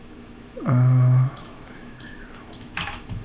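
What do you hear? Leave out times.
A few scattered computer keyboard and mouse clicks.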